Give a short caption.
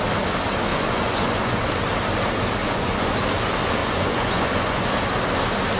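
Motor cargo barge passing close by: the steady rush and splash of its bow wave and wash along the hull, over a low hum.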